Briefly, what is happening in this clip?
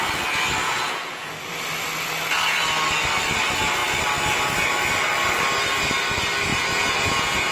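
Corded angle grinder grinding the heads off old steel rivets in a truck bonnet hinge.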